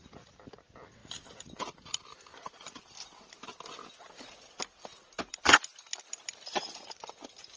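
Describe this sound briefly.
Ice axe picks and crampons knocking into waterfall ice, with climbing hardware on the harness clinking in between.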